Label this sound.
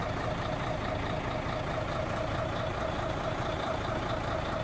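truck engine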